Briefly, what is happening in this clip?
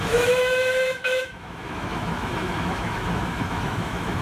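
Steam locomotive running, heard from the footplate: a steady loud rumble and rattle of the engine on the move.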